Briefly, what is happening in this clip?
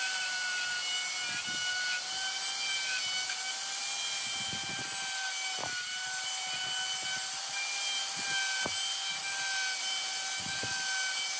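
Handheld electric power tool running on wood: a steady high motor whine over hiss, its pitch sagging a little at times as it takes load.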